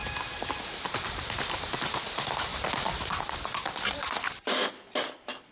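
A rapid, irregular clatter of sharp knocks, with a louder short burst about four and a half seconds in.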